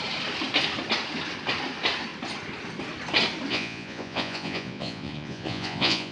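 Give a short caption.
Freight train of grain boxcars rolling past: steel wheels clattering over the rail joints, with a steady run of sharp metallic clanks and clicks.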